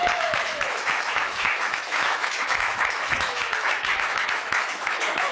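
Audience applauding: many hands clapping in a dense, steady patter, with a faint voice calling out near the start.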